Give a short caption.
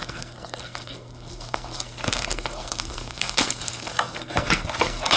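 Plastic wrapping being torn and crumpled while sealed trading-card hobby boxes are unpacked and handled: irregular crinkling and crackling throughout.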